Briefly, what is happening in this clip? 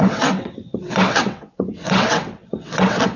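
Kitchen knife slicing a cucumber thin on a cutting board: a run of sharp, unevenly paced chops as the blade hits the board, about ten in all.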